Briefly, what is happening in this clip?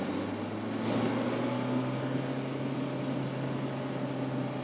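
Motorhome engine and road noise heard from inside the cab while driving: a steady low drone with a faint tick now and then.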